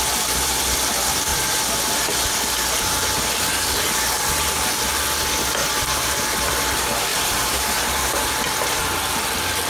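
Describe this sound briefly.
Vegan meat chunks in tomato and soy sauce sizzling and simmering in a square Copper Chef pan.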